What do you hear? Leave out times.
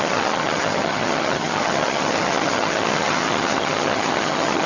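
Chaudière River falls in high flow: the steady, loud rush of a large waterfall.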